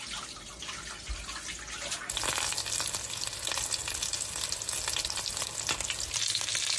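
A whole breadcrumb-coated rainbow trout frying in hot oil in a pan, sizzling and crackling. Faint at first, the sizzle turns louder and denser about two seconds in and keeps building.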